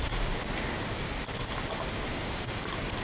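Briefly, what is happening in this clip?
Computer keyboard typing: faint, irregular keystrokes.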